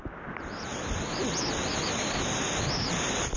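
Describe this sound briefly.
Whitewater rapid rushing and crashing around a kayak, heard close up from a camera on the boat.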